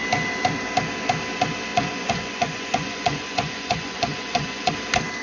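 Creality K1C 3D printer's extruder clicking about three times a second while trying to push filament, over a steady whine from the printer. The clicking is the sign of a clog: the extruder cannot feed the filament through.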